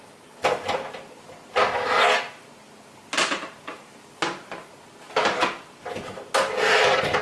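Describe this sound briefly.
Plastic chopping boards in a Joseph Joseph storage case being handled: a series of sharp knocks.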